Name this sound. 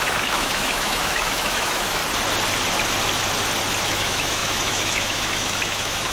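rain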